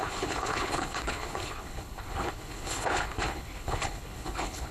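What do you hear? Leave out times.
Light knocks, clicks and rustling from handling things.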